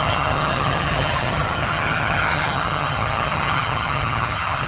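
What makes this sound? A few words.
jet engine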